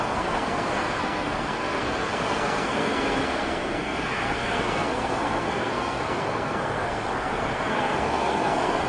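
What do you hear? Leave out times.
Airbus A320-family jet airliner engines on the runway.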